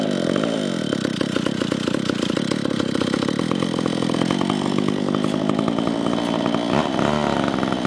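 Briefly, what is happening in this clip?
McCulloch MC92 single-cylinder two-stroke go-kart engine running, its throttle blipped so the pitch rises and falls again and again.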